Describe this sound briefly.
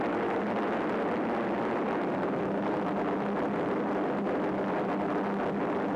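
Steady, loud drone of four-engine piston bombers in flight.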